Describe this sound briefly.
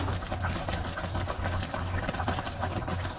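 Thick creamy mushroom sauce simmering in a frying pan, a dense run of small bubbling pops and crackles over a steady low hum.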